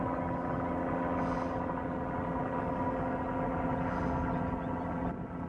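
Steady drone of an aircraft overhead: several held tones over a low rumble. The higher tones thin out and the level dips about five seconds in.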